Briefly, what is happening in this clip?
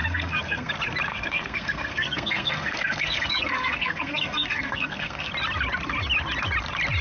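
A flock of young gamefowl chickens feeding, making a dense, continuous chatter of short high peeps and clucks from many birds at once.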